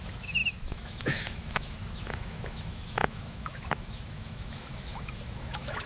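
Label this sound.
water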